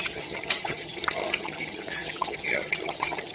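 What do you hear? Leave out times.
Thick palm butter soup simmering in a large pot, its surface bubbling with many quick, irregular little pops.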